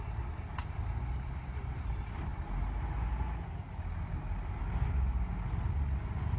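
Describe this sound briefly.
Heavy diesel engines of the stuck dump truck and the wheel loader running with a deep, steady rumble.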